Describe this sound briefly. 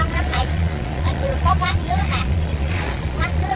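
Steady street traffic noise from motorbikes and cars passing on a busy road, with people's voices talking over it throughout.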